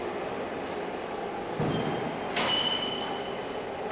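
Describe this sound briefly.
Concrete pole feeding machinery running on steel rails beside a pole mould.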